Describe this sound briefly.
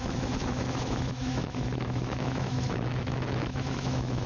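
Multirotor drone's motors and propellers humming steadily, heard from the drone's own camera, with wind noise on the microphone.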